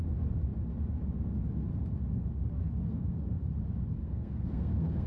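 Steady low rumble of a passenger train rolling along the track, heard from inside the coach.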